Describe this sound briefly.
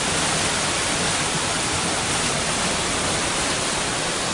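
Stream water rushing over rocks and falls in a steep rocky gorge, a steady hiss of white water.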